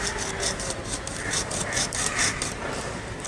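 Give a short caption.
Crows cawing several times in short harsh calls over steady background noise, with light clicking.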